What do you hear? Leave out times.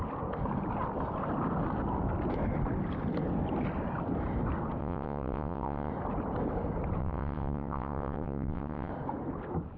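Paddling a fishing kayak on open sea: water splashing from the paddle strokes and sloshing around the hull, with wind buffeting the camera microphone. A few sharp splashes or knocks stand out.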